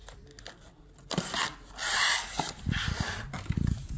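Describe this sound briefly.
A cardboard toy box and its plastic packaging being opened and handled: rustling, clicks and tearing.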